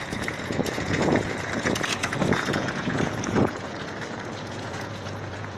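Luggage trolley pushed over concrete, giving irregular rattles and knocks that die away about three and a half seconds in. A steady low hum carries on after that.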